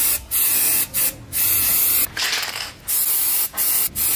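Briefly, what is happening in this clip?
Spray paint hissing in long bursts with many short breaks as the spraying stops and starts.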